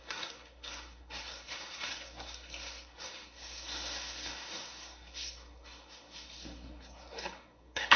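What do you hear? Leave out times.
Kitchen utensils clinking and scraping against bowls and pans in scattered light taps.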